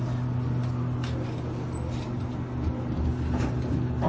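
Steady low hum inside a ThyssenKrupp hydraulic elevator cab as the car sets off downward, with a few faint clicks and knocks.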